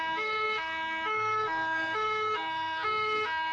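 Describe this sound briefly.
Two-tone sirens of preserved fire engines sounding together, their alternating high and low notes overlapping out of step.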